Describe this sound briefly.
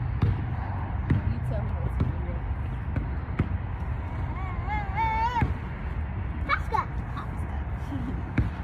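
Basketball bouncing on a concrete sidewalk: a handful of single, spaced-out bounces, with young children's high voices calling out in between.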